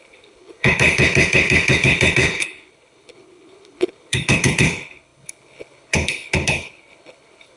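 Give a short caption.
Bursts of rapid, evenly repeated metal-on-metal impacts from a tool working on wheel studs and the brake disc. There are about eight bursts.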